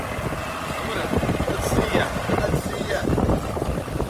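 Wind buffeting the microphone in uneven gusts, a dense low rumble with irregular thumps.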